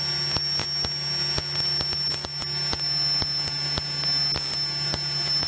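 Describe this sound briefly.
Steady drone of a single-engine light plane in flight, as carried on the headset intercom feed, with a low hum, a thin high whine and frequent crackles of static.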